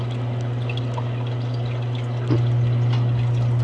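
Aquarium airline bubbling into the tank water, the bubbles breaking at the surface in scattered small drip-like pops, over a steady low hum. A small knock about two and a half seconds in, after which it runs a little louder.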